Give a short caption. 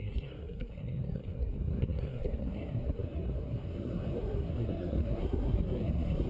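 Wind buffeting a handlebar-mounted GoPro's microphone, mixed with bicycle tyres rumbling over a dirt trail during a ride.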